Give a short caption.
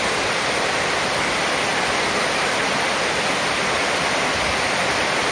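Heavy rain falling steadily on a corrugated metal roof and pouring off its edge, an even, dense hiss.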